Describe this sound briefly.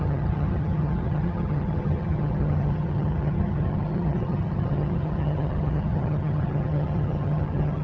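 Steady rumble of road traffic on a bridge, with no single vehicle standing out.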